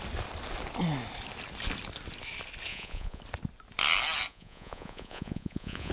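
Creek water moving and lapping, with small knocks and handling sounds. A loud half-second hiss comes about four seconds in.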